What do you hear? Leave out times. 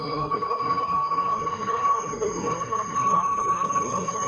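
Hakone Tozan Railway electric train running on a tight curve, its wheels squealing in several steady high tones.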